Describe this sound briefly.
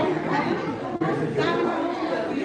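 Many people talking at once in a large hall, a steady mix of overlapping voices.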